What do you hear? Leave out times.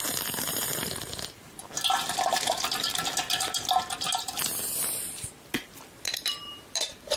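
Water poured in a stream into an open black kettle, splashing and ringing in the metal body, in two pours with a short break between.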